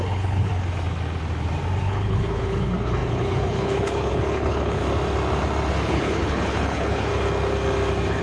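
Yamaha Mio Aerox S 155 scooter's 155 cc single-cylinder engine running while being ridden, a steady drone with a held engine tone.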